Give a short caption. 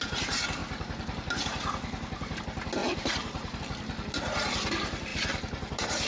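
A long metal spoon scraping and knocking against an aluminium pot as a thick curry is stirred, with the food sizzling steadily underneath.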